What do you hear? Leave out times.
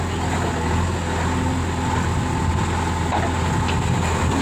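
JCB 3DX backhoe loader's diesel engine running steadily while the backhoe digs soil and swings a loaded bucket over to a tipper truck.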